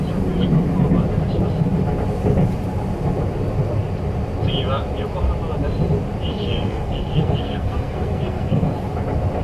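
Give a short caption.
Steady low rumble of a 285-series electric sleeper train running on the rails, heard from inside a compartment. Over it comes a conductor's announcement from the compartment speaker, faint and hard to make out.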